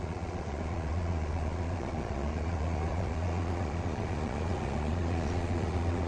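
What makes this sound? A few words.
locomotive engine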